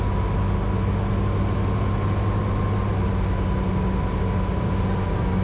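Ultralight aircraft's engine and propeller droning steadily, heard from inside the cockpit during the final moments of a landing. A faint steady whine sits above the drone.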